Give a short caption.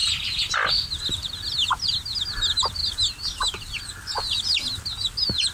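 Wyandotte chicks peeping continuously in quick, high, falling chirps.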